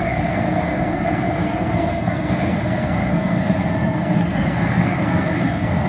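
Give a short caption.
Propane burner under a crawfish-boil pot running with a steady low roar, the seasoned water in the pot at a rolling boil.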